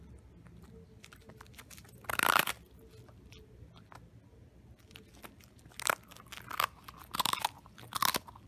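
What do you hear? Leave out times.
A dog crunching and chewing a microwave-puffed Himalayan yak-milk cheese chew, in irregular bursts of crisp crunches.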